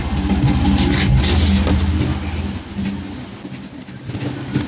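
Low, steady motor hum that fades away about three seconds in, with a few faint clicks.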